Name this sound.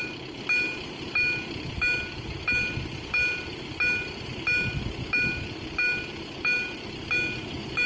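crossing bell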